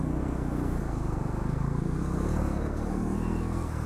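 Motorcycle engine running steadily at low revs, ridden slowly through stop-and-go city traffic.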